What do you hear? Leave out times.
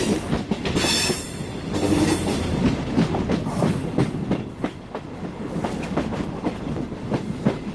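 Regional train rolling through the station tracks, its wheels clattering over points and rail joints in a steady run of clicks over a low rumble.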